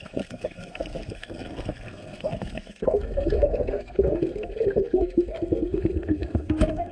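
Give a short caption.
Underwater sound through a diving camera: water rushing and gurgling, with bubbly wavering tones and a few sharp knocks.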